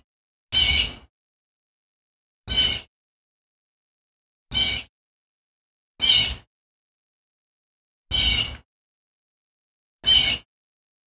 Sound effects > Animals
A blue jay calling and crying with some birds at some takes.